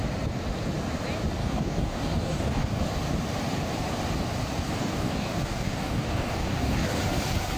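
Ocean surf breaking and washing over a rock ledge, with wind buffeting the microphone. Near the end a wave crashes against the ledge and throws spray, adding a brighter hiss.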